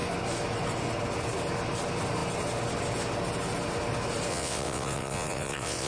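Pencil sketching on paper, with light scratching strokes over a steady low hum.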